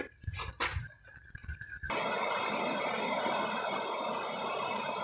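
A few light clicks and clinks as fishing tackle is handled. About one and a half seconds in, the sound cuts abruptly to a steady, even hiss.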